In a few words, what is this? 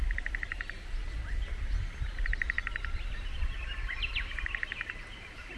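frog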